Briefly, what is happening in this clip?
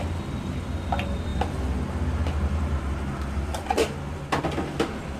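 Salt being added to a steel pot of water from a plastic measuring spoon.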